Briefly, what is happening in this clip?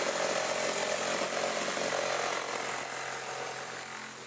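Corded jigsaw running and cutting through a hollow-core wooden door, starting as a plunge cut with the saw tilted into the surface.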